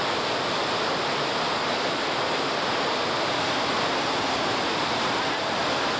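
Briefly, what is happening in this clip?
Muddy floodwater rushing through a river channel in spate after heavy rain: a steady, loud, unbroken rush of turbulent water.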